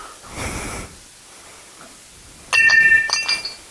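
Shards of a smashed ceramic crock-pot insert clinking against each other about three seconds in: several sharp clicks, each with a brief bright ring. A faint scuff comes about half a second in.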